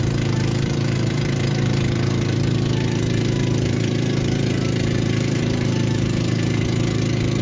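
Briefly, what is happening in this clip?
Small fishing boat's engine running at a steady speed, with a low, even hum.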